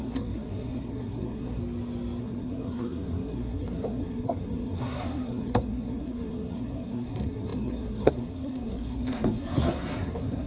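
A replacement cab air-ride bag being handled and fitted into its mount on a truck frame: scattered light clicks and knocks as the rubber bag touches the metal. A steady low hum runs underneath.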